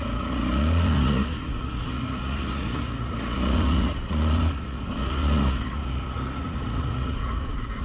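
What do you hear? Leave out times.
Yamaha Raptor 700R sport ATV's single-cylinder four-stroke engine running under riding, revving up and down.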